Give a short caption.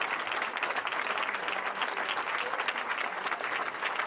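Crowd applauding: a long, steady round of hand-clapping.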